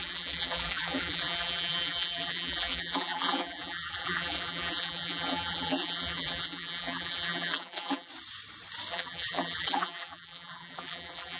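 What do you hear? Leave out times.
Mashed potato stuffing sizzling as it is stir-fried on a high gas flame in a kadhai, with a perforated metal spatula scraping and knocking against the pan at irregular moments.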